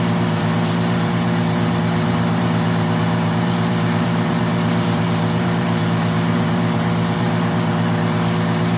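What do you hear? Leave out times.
Crystal microdermabrasion machine running its suction pump: a constant, steady hum with an airy hiss over it.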